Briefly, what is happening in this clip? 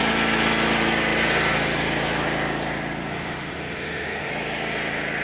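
Tractor engine running steadily.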